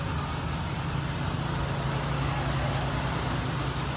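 Steady low engine rumble, a little stronger through the middle.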